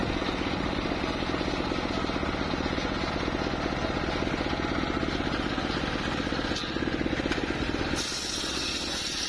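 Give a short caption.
Homemade engine-driven circular-saw sawmill running continuously while its blade rips lengthwise through an old mahogany log. The tone of the engine and blade changes a few times as the saw goes into and out of the cut.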